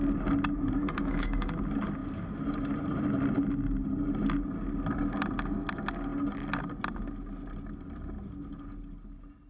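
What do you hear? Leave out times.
Cabin sound of a 1991 Honda CRX Si's 1.6-litre four-cylinder engine being driven hard on an autocross course, revving up and down through the turns, with many sharp clicks and rattles.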